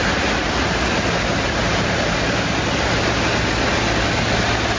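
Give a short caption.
Loud, steady rush of wind through the open side door of a GippsAero GA8 Airvan in flight, over the drone of its piston engine.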